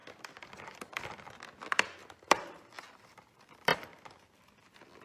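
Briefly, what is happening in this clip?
Cardboard advent calendar door being pried open and a small foil-wrapped chocolate pulled out and handled: crinkling with a few sharp clicks.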